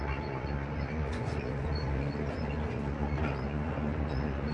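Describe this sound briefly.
Passenger train running at speed, heard from inside the carriage: a steady low rumble of wheels on the track with a faint hum and a few light clicks.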